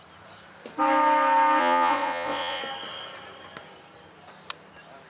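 Ground siren sounding for about a second, then dying away over the next two, signalling the start of play in an Australian rules football match.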